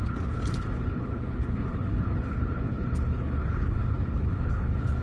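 Steady low road and engine rumble inside the cabin of a moving Toyota car at highway speed, with a faint steady whine above it. It cuts in abruptly at the start.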